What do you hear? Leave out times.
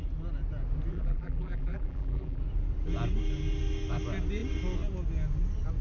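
Steady low engine and road rumble of a moving car heard from inside its cabin.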